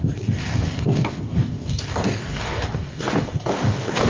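Water sloshing and splashing around a small wooden outrigger canoe, with scattered knocks and bumps from people moving about in the hull.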